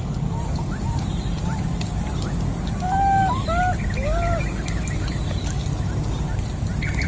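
Baby macaque calling in short arched coos, three in quick succession about two and a half seconds in, with a few fainter ones earlier, over a steady low rumble.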